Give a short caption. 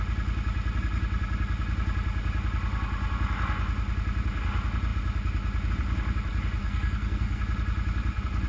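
ATV engine idling steadily.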